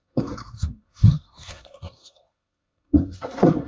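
Styrofoam shipping cooler scraping and squeaking against its cardboard box and the tabletop as it is pulled out and set down, in several short bursts with a dull bump a little over a second in.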